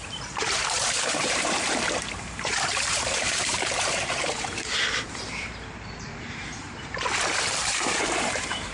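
A cocker spaniel splashing and thrashing about in a shallow stream, throwing up spray in repeated long bursts, the last near the end. Between the bursts there is a quieter stretch of running, trickling water.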